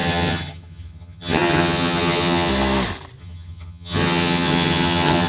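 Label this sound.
sewing machine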